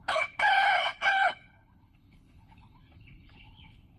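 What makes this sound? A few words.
rooster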